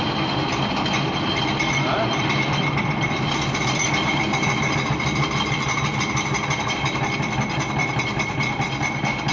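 Belt-driven glass hammer crusher running steadily on its electric motor, with a steady high whine over a dense rattle.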